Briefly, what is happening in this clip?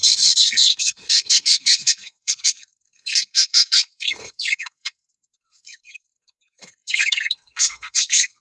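Budgerigars chattering and chirping in rapid, dense bursts, with a couple of short pauses.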